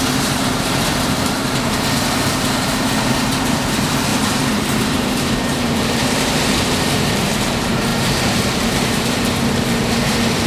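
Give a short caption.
VENTI OELDE industrial exhaust system's extraction fans running: a steady, loud rush of air with a constant low hum.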